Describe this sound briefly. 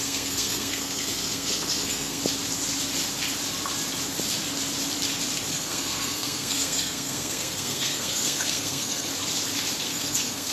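Heavy rain pouring steadily onto a flooded paved yard and puddles: a continuous hiss with dense, fine drop patter throughout.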